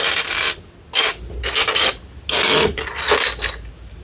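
Loose plastic LEGO pieces clattering against each other and the wooden tabletop as a hand sifts through a pile, in about three bursts of rattling.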